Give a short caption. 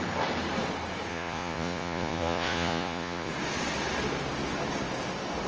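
London Underground train running through a station platform: a steady rumble of wheels on rail with clatter and knocks.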